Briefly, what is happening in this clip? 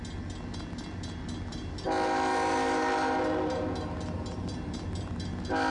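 Diesel freight locomotive's multi-note air horn sounding for a grade crossing.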